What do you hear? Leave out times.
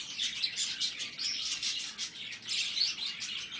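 A flock of caged budgerigars chirping and chattering continuously in a dense, high twitter.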